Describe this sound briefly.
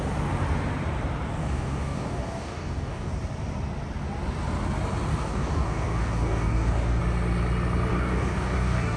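A convoy of diesel coaches and cars driving past one after another, their engines running as each goes by. Two passes stand out.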